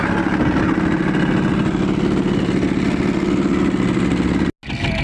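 Fishing boat's single-cylinder inboard diesel engine running steadily at trolling speed. It breaks off for a moment near the end.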